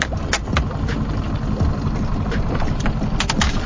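Boat's outboard motor running steadily at trolling speed, with a few sharp clicks over it, three in quick succession about three and a half seconds in.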